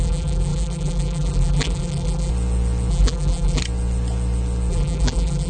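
Steady electrical mains hum and hiss in the recording, broken by four short clicks of a computer mouse.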